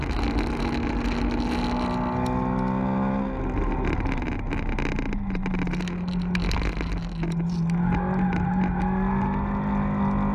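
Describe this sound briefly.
Four-cylinder hot hatch engine heard from inside the cabin on track, pulling steadily and rising in pitch.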